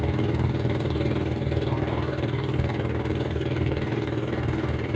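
Passenger boat's engine running steadily at an even speed, a constant droning hum.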